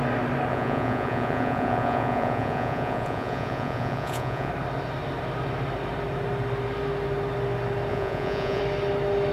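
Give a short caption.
EMD and ALCO diesel-electric locomotives of a loaded grain train working hard up a grade, a steady engine drone with several held tones.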